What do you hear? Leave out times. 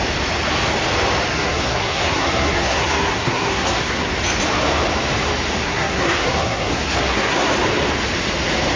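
Loaded coal hopper cars of a freight train rolling past.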